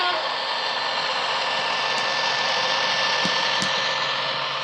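A Hornby Class 67 model locomotive's ESU LokSound decoder playing a modified Class 67 diesel engine sound through a small ESU speaker, a steady hissing engine drone that swells slightly as the model passes and eases near the end. The last of a horn note fades at the very start, and two clicks come about three and a half seconds in.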